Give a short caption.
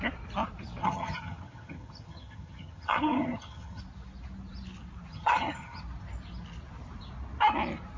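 Siberian huskies barking and yipping in play as they wrestle.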